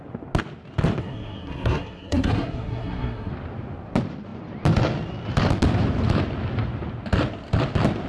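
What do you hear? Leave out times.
Fireworks: aerial shells and rockets going off in a rapid, irregular barrage of loud bangs over a steady crackling rumble.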